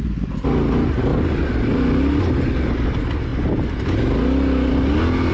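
Yamaha Ténéré 700 parallel-twin engine revving hard while being ridden on sand. Its pitch climbs and falls twice as the throttle is worked, over a dense rumble.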